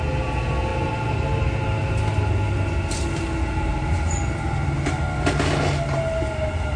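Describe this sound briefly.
Dubai Metro train running on its elevated track, heard from inside the car: a steady low rumble with the traction motors' whine tones sliding slowly down in pitch as the train slows.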